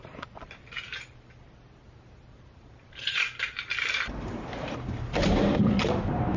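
Metallic jingling and clinking for about a second, then rustling and a couple of sharp knocks as the camera is picked up and carried.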